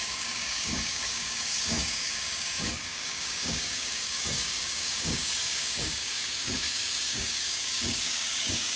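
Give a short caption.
Steam saddle-tank locomotive starting away with a train.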